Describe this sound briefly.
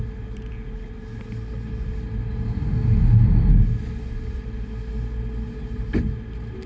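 Sportfishing boat's inboard engines running with a steady low drone and hum while the boat moves through big seas.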